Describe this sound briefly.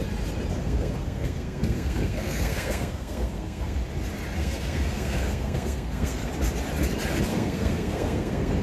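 Canadian National freight train's tank cars and boxcars rolling past close by: a steady low rumble of wheels on rail, with clacks as the wheelsets cross rail joints.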